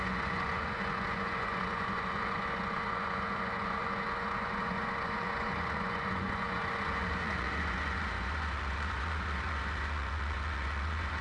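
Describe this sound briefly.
Paramotor engine and propeller running steadily in flight, a loud, constant drone heard from the pilot's seat.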